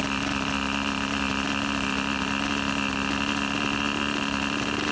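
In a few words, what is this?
model engine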